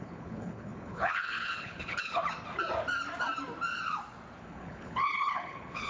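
Chimpanzees giving a run of loud, high-pitched calls, several in quick succession, then one more near the end.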